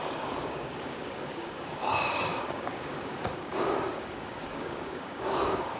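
A few short, noisy breaths or snorts from a person close to the microphone, roughly one every second and a half, with a single sharp click about three seconds in.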